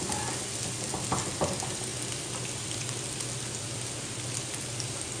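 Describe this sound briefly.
Chopped garlic sizzling in hot olive oil in a non-stick frying pan: a steady frying hiss, broken by short scrapes and taps as a plastic slotted spoon stirs the pan now and then.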